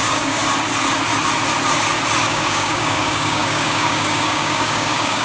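Jonsen Sander SD300-WJS+3D wet deburring machine running steadily, its planetary disk brush heads spinning and the conveyor carrying parts through: an even mechanical hum with several held tones and a hiss over it.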